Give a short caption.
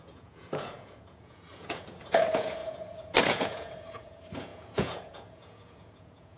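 Several sharp metallic clanks and knocks.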